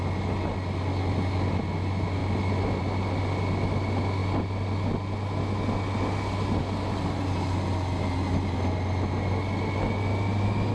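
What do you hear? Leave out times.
Suzuki GS650G Katana's air-cooled inline-four engine running while the motorcycle is ridden at low speed in traffic.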